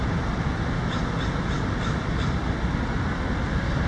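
A bird gives about five short calls in quick succession, roughly a third of a second apart, over a steady low rumble.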